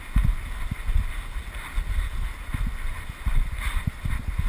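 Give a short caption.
Wind rumbling on the camera microphone, with uneven low thumps.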